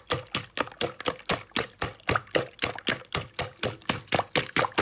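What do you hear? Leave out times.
Whisk beating raw eggs with salt in a bowl.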